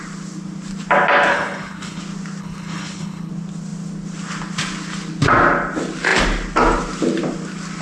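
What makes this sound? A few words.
angle grinder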